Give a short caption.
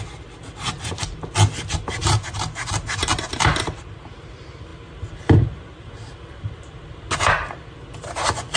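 A kitchen knife cutting raw butternut squash on a wooden cutting board.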